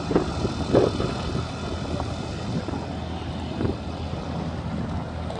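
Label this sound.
aircraft engine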